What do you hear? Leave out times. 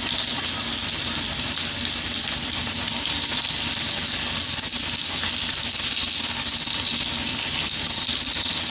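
Frozen, cornstarch-coated potato strips frying in hot oil.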